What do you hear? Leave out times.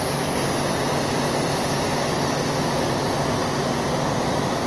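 Blast furnace taphole during tapping.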